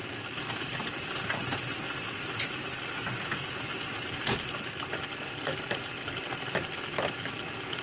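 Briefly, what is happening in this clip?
Mushroom cream sauce simmering in a stainless steel frying pan with a steady hiss, stirred with a wooden spoon that clicks and knocks against the pan now and then.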